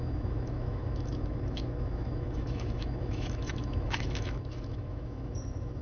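A knife and fork cutting through a crispy breaded chicken cutlet, the fried crust crunching and crackling, loudest about three to four seconds in, over a low steady hum.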